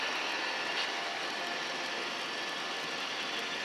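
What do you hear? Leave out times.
Model trains running on metal track: a steady rolling rattle of wheels and cars with a thin electric-motor whine.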